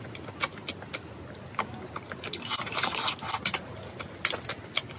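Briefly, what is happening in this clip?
Close-up eating sounds: a wooden spoon tapping and scraping a bowl in many small, irregular clicks, with chewing and a few louder sips of ramen broth.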